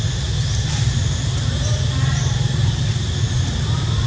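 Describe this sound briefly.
Outdoor ambience: insects droning steadily at a high pitch over a low rumble.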